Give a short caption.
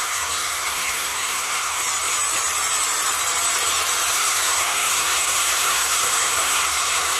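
Electric drive motor and geared axles of a WPL B16 6x6 RC truck whining steadily under hiss as it crawls through mud.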